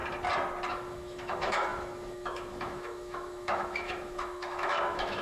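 Stainless steel mesh grate being handled and pressed into place against the sheet-metal hood side, giving scattered light clicks and scrapes of metal on metal, over a steady faint hum.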